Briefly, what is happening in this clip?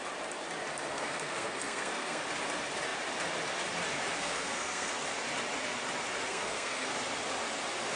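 Williams O-gauge model train with passenger cars running on the layout's track, a steady rolling rumble of wheels and motor.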